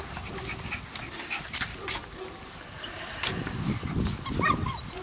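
Labradoodle puppies playing and scuffling about on grass, with one short high yip about four seconds in.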